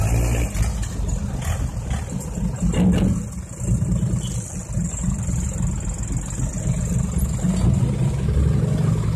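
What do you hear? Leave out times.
Six-wheel dump truck's diesel engine running through its large open exhaust pipes, revving up and down.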